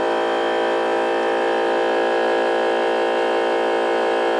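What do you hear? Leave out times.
A machine motor running at a steady pitch, with a loud, unchanging hum throughout.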